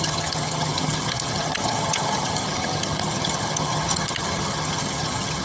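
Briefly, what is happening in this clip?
Wood campfire crackling, with irregular sharp pops over a steady low rumble.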